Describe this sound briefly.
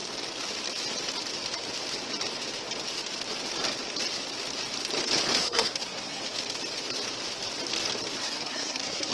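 Car tyres rolling over a gravel road, heard from inside the car as a steady rushing, crackling noise, with a few short louder swells.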